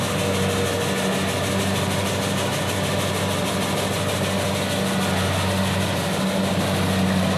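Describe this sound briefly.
Kubota DC70 combine harvester's diesel engine and machinery running steadily while the machine cuts and threshes rice, a continuous low drone that swells and eases slightly.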